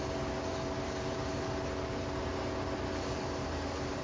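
Dodge Stratus engine idling steadily with its electric radiator cooling fan running, a constant hum with a low rumble. The idle sits high, around 1000 rpm, from a vacuum leak at the fuel injector O-ring seals, the cause of its P0507 high-idle code.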